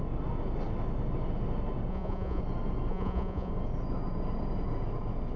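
Rotating brushes of an automatic car wash scrubbing over a car, with water, heard from inside the cabin as a steady low noise.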